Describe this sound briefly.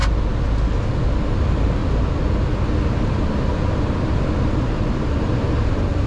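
Flight-deck noise of a Boeing 737-800 at takeoff power just after liftoff: a steady, loud rumble of CFM56 engines and rushing air.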